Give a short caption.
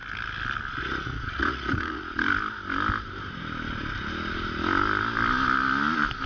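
KTM 500 dirt bike's single-cylinder four-stroke engine revving up and down over and over as it is ridden hard around a dirt track, heard close from a camera mounted on the bike.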